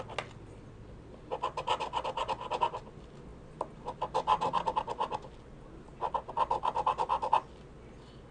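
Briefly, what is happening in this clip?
The edge of a fidget spinner scraping the latex coating off a paper lottery scratch-off ticket.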